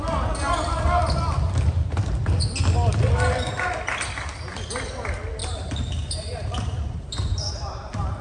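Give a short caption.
Basketball bouncing on a hardwood gym floor during play, with voices of players and spectators, all echoing in a large gymnasium.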